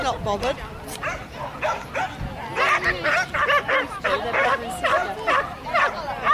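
A dog barking over and over, the barks coming faster and louder from about two and a half seconds in.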